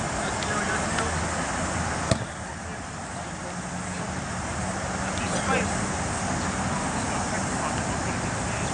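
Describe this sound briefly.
Steady road traffic noise with distant voices, broken by a few sharp knocks.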